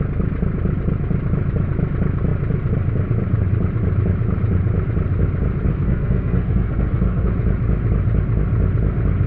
Sound effects > Other mechanisms, engines, machines
250827 110116 PH Ferryboat engine
Ferryboat engine at cruise speed. (Take 2) Recorded between Calapan city and Batangas city (Philippines), in August 2025, with a Zoom H5studio (built-in XY microphones). Fade in/out applied in Audacity.